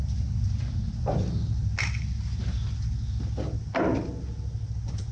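Scattered knocks and clunks of welded steel pipe racks being handled on a flatbed trailer, the loudest about three and a half seconds in with a short ring, over a steady low rumble.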